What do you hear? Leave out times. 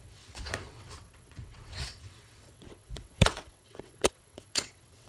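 Handling noise as the camera is picked up and moved.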